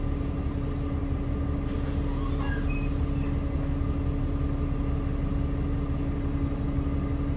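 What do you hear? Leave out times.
Alexander Dennis Enviro200 MMC single-deck bus's diesel engine idling at a stop, a steady hum and rumble heard from inside the passenger saloon.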